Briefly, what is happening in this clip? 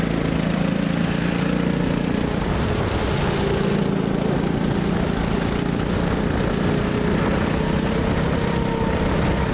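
Sodi hire kart's engine running flat out on track, its pitch rising and falling as the kart accelerates out of corners and slows into them.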